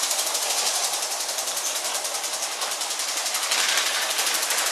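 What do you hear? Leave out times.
Lego 12V electric toy train running on plastic track: a steady high-pitched rattle of rapid clicks from the motor and wheels, rising and falling slightly as it passes close by.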